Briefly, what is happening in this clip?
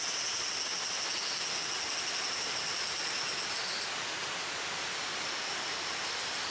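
Forest insect chorus.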